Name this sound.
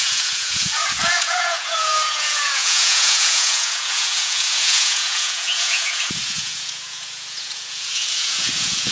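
sizzle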